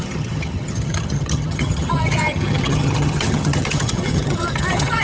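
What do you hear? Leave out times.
Children's voices calling out during a street-hockey game, with sharp clacks of hockey sticks and ball on pavement.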